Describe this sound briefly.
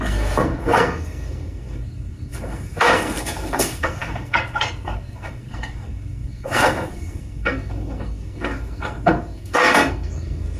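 Scattered knocks, clicks and rubbing as parts of a ShopSmith Mark V multipurpose woodworking machine are handled and adjusted.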